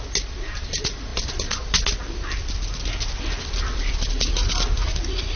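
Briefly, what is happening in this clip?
Sharp, irregular plastic clicks and snaps from a laptop keyboard's scissor-switch key mechanisms and keycaps being pressed and worked by hand as the keyboard is taken apart.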